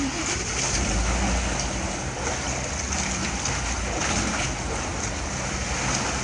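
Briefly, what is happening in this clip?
Wind gusting on the microphone, with water lapping against a moored paddlewheel boat and the dock, over a steady high hiss.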